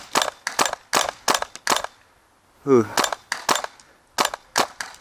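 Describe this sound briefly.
Gas blowback airsoft guns firing semi-automatic: sharp pops.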